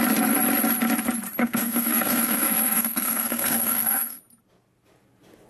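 Brass pistol cartridge cases are poured from a plastic cup into the plastic drum of a case-cleaning tumbler: a dense metallic clinking and rattling that stops suddenly about four seconds in.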